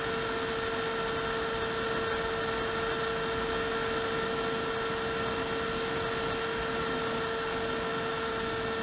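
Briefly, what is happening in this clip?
Electric motor and propeller of an AXN Clouds Fly foam plane whining steadily in flight, picked up by the onboard camera's microphone over a steady hiss.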